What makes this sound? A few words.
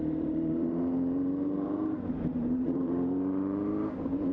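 motorcycle engine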